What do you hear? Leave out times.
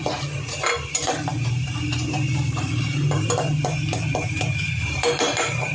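Spoon stirring and scraping sliced nux vomica (kuchla) frying in ghee in an aluminium pan.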